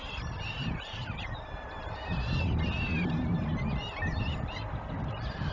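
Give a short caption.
Downy peregrine falcon chicks giving repeated short, high begging calls while an adult feeds them at the nest, over a steady low rumble.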